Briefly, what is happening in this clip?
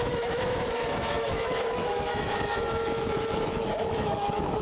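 A pack of racing motorcycles running at speed on a circuit. Several engine notes overlap, rising and falling a little as the bikes go through the corner.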